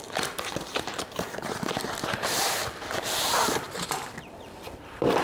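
A small cardboard box being opened by hand: a run of light taps and clicks of cardboard, then a rustling scrape as a fabric carry bag is slid out of it, and one sharp knock near the end.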